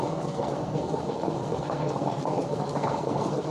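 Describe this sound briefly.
Amazon Basics 1-litre stainless steel electric kettle at a rolling boil.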